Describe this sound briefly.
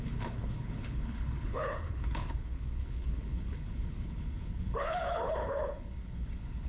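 A dog barking a few times.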